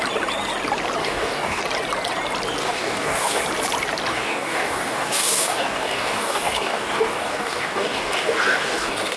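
Small forest waterfall cascading over rocks: a steady rushing of water, with a few brief hissy bursts in the middle.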